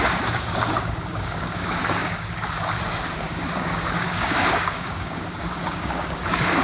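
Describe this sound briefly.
Small waves lapping in shallow water at the shoreline, with wind on the microphone.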